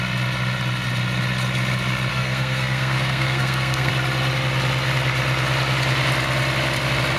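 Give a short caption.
John Deere 2040 tractor's three-cylinder diesel engine running steadily while pulling a loaded grain trailer.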